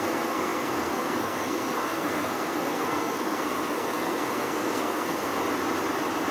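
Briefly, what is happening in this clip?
Schaublin 52 milling machine running under power feed: its spindle motor and noisy feed drive make a steady mechanical run, while a face mill cuts along a cast aluminium block.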